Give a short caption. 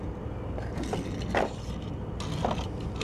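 Hot Wheels die-cast toy car being handled, set down and pushed across a wooden tabletop: a few light clicks and knocks with soft scraping between them.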